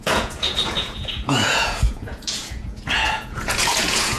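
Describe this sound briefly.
Water being gulped and slurped from plastic bottles close to the mouth, in a long run of irregular wet, noisy bursts with short pauses between them.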